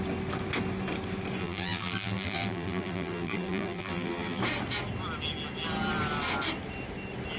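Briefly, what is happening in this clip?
Flatbed tow truck's winch and engine running steadily as a car is dragged up the tilted bed, with metallic clicks and knocks.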